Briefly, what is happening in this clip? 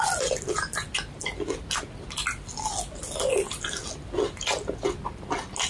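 Close-up chewing and biting on a chicken wing.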